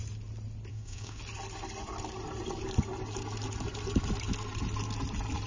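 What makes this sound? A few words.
pouring water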